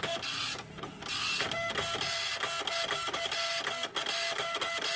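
Epson LX-300+ dot-matrix printer running: a rapid, loud mechanical buzzing of the print head and carriage with steady whining tones. It comes in short stretches at first, then runs continuously from about a second in and cuts off abruptly near the end. The print head is jamming and stopping at the right side.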